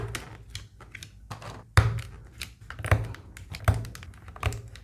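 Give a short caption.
Gateron Milky Brown mechanical switches being pressed one after another into a keyboard kit's steel plate and hot-swap sockets, each seating with a sharp click.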